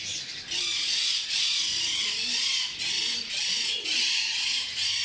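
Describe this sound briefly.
Many small caged birds chattering and chirping at once: a dense, continuous din of high calls.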